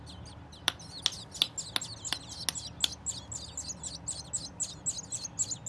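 Nestling songbirds begging for food: rapid, high, thin peeping several times a second, with a run of sharper, louder chips from about a half to two and a half seconds in.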